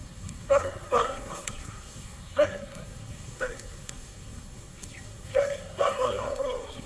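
An animal giving short, repeated calls, each a high note that starts sharply and is held briefly, about seven at uneven intervals.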